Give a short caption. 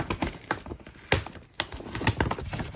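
Paper and plastic takeout bags rustling and crinkling as they are handled and opened, with a few sharp knocks in between.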